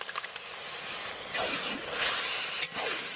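Raw lote fish (Bombay duck) sizzling as it hits hot mustard oil and fried spice paste in a large pan: crackling at first, then a louder rush of hissing about one and a half seconds in as the pile is stirred with a spatula.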